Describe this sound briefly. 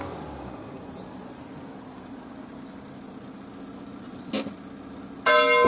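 Church bells from an eight-bell ring in C, cast by Luigi Cavadini in 1925, rung by hand in a solemn peal.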